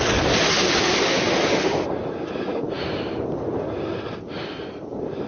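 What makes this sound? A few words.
wind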